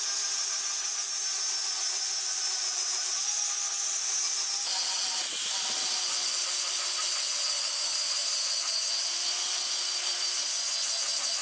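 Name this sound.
power tool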